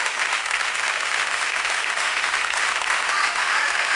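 Studio audience applauding steadily, a dense crackle of many hands clapping.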